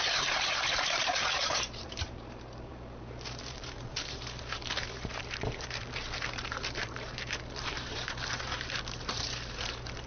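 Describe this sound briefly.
Mayonnaise and a thin liquid being poured into a plastic tub, with small drips, clicks and scrapes against the tub.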